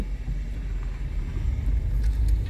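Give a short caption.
Low, steady rumble of a car's engine and tyres heard from inside the cabin while driving.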